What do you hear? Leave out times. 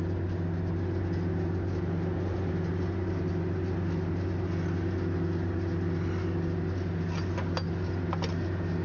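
Farm machine's diesel engine running at a steady speed throughout.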